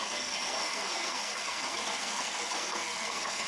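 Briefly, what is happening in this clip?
Large vertical band saw running and ripping a thick squared timber beam: a steady hissing cutting noise with a high whine over it, unbroken throughout.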